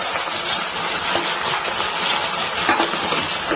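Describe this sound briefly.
Onion, capsicum and tomato puree frying in a kadai with a steady sizzle, as cubes of paneer are tipped in from a steel plate and stirred, with a few light clinks and scrapes of steel on the pan.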